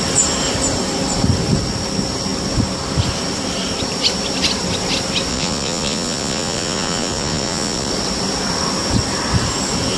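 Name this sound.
ambient soundscape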